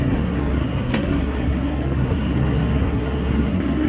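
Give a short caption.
Massey Ferguson 5S.145 tractor running steadily, heard from inside the cab.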